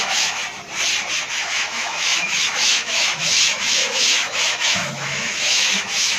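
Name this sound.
chalkboard wiping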